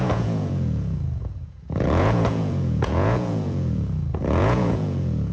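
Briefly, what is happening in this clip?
Royal Enfield Continental GT 650's parallel-twin engine revved in a series of about six throttle blips, each rising and falling in pitch. Sharp pops come from the exhaust as the revs drop, the pops and bangs of a freshly flashed Code 6 tune.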